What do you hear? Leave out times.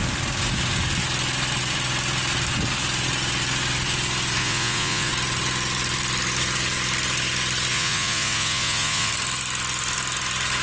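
Milking machine's belt-driven vacuum pump unit running steadily, a constant hiss over a low hum.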